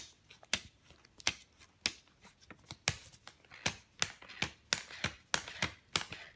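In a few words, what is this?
clicks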